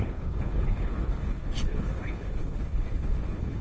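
Wind rumbling on the microphone over choppy water, with a brief high-pitched sound a little before halfway.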